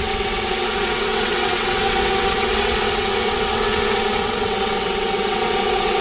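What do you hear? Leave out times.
Multirotor drone's electric motors and propellers whining steadily, heard close up from a camera on board.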